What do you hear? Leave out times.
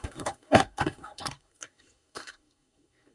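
Scattered light clicks and taps, irregular and unevenly spaced, from a plastic HO scale passenger car being handled and turned in the hands.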